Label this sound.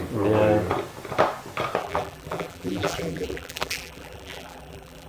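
pet animal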